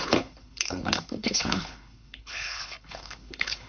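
Paper stickers being peeled and pressed onto a journal page: short crinkling, tearing and tapping sounds, with a few quiet mumbled words in between.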